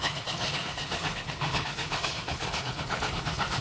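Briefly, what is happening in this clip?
Steam locomotive 5910, a New South Wales 59 class 2-8-2, working a passenger train past, its exhaust beating rapidly and evenly over a constant hiss of steam.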